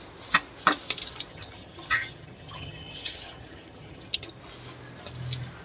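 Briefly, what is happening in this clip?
Cutlery clinking and scraping against plates in scattered light clicks while noodles are being eaten.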